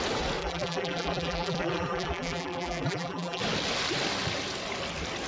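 Small Black Sea waves washing against a concrete seawall: a steady rushing hiss that swells and eases.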